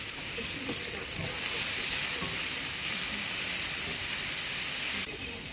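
A steady hissing noise that grows louder after about a second and a half and drops off suddenly near the end.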